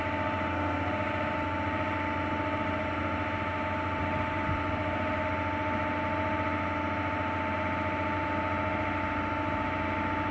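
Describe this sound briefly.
Slipway winch machinery running steadily as it lets the boat cradle down the rails: a constant hum with a steady whine.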